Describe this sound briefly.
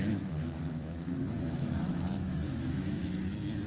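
Several motocross dirt bike engines run hard together as a pack, their pitches rising and falling as the riders rev and shift.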